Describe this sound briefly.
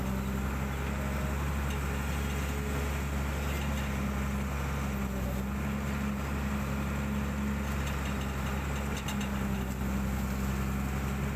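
Hydraulic excavator's diesel engine running steadily under load while the bucket digs and lifts wet mud.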